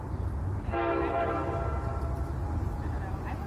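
Train horn giving one short blast, a chord of several notes, about a second in, fading away over about a second, over a steady low rumble.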